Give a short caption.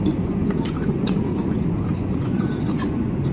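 Close-up chewing of rice mixed with a crunchy fried topping.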